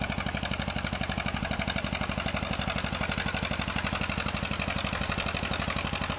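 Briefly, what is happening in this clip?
John Deere A's two-cylinder engine working steadily under load as the tractor pulls a weight-transfer sled, a fast, even run of exhaust pops.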